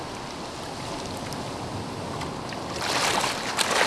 Soundscapes > Nature
Beach CloseUp XY MN
Tascam dr-100mkiii Rhode mono mic